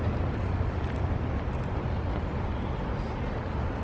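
Outdoor city ambience: a steady low rumble with an even hiss over it, and no single sound standing out.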